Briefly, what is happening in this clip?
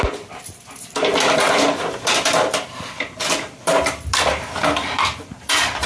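A German shepherd playing with a toy dump truck: the truck knocks, scrapes and rattles as the dog mouths and shoves it, along with the dog's own noises. It comes in bursts with short pauses between.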